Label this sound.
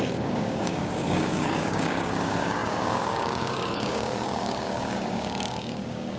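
lawn mower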